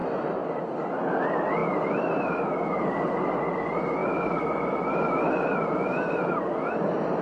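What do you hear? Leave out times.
Steady rush of a heavy rainstorm.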